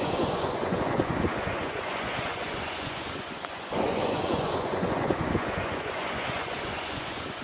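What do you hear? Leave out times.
Surf washing on a sandy beach, with wind buffeting the microphone in gusts.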